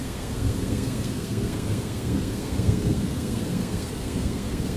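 Thunder rumbling in a long, low roll, loudest about two and a half seconds in and fading toward the end, over steady rain.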